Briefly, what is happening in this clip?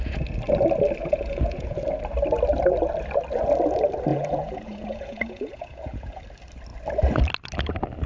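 Water heard from a camera held underwater: muffled sloshing and gurgling.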